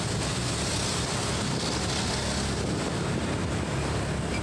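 Steady rush of wind on the microphone of a moving motorcycle, with the motorcycle's engine running underneath.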